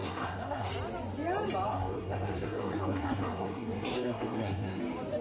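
Chatter of a small crowd: several people talking at once, their voices overlapping so that no single speaker stands out.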